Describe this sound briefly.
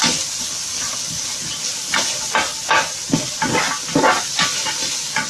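Rice and carrots stir-frying in a pan: a steady sizzle, with irregular scrapes and clicks of the stirring utensil against the pan.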